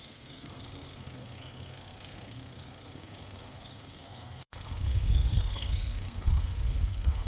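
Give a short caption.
Forest ambience dominated by a steady, high-pitched chorus of insects, with some rustling in the first part and a low rumble in the later part.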